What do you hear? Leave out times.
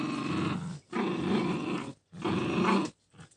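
Toy and miniature poodles play-growling through a tug-of-war over a rope toy.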